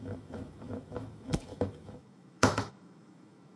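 Plastic hula hoop spinning on its rim on a wooden floor, tapping about three times a second as it wobbles, then clattering down flat about two and a half seconds in.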